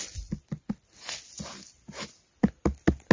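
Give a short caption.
Dry pine needles crunching and rustling under feet and hands.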